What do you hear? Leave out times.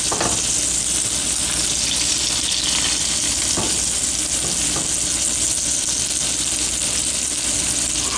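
Ahi tuna steaks searing in butter in a hot cast-iron skillet: a steady frying sizzle with a few scattered sharp pops.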